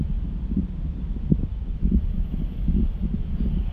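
A motorcycle running along a road: a low, steady rumble with scattered soft thumps. A single sharp knock comes about one and a half seconds in.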